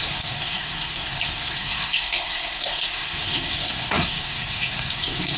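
Manchurian balls deep-frying in hot oil: a steady sizzle dotted with small crackles, as more balls are dropped into the pan one by one. A single sharp knock sounds about three and a half seconds in.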